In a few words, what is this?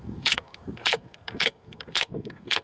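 airsoft pistol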